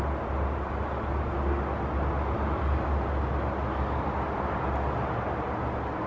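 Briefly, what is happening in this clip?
Steady freeway traffic noise: an even, unbroken rumble of passing cars.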